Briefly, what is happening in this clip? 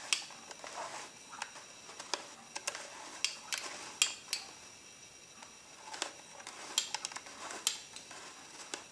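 Irregular small clicks, taps and rubbing from hands handling an old Kodak roll-film camera and its metal fittings.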